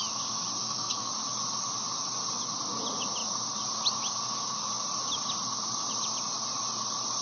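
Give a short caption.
American goldfinches giving short, scattered chirping calls.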